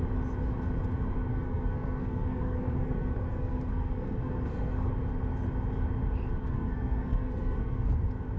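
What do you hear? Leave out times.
Cabin sound of a Boeing 737 MAX 8 with its CFM LEAP-1B turbofan engines running. It is a steady low rumble with a few constant humming tones held over it, and a few faint light ticks.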